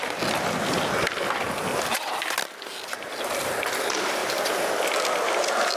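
Skateboard wheels rolling over a concrete skatepark surface, with a few sharp clacks of the board. A loud clack comes about two and a half seconds in, after which the rolling drops away and builds again.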